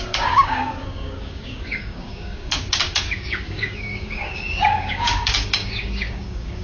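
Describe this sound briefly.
White-rumped shama (murai batu) singing in short, loud bursts of sweeping whistled notes, mixed with sharp rattling clicks (kretekan), the aggressive call used to provoke rival shamas.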